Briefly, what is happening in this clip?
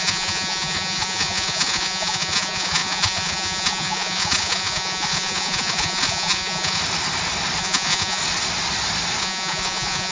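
Steam shovels working under steam, a steady mechanical rumble and hiss with no break, while sparks throw from their stacks.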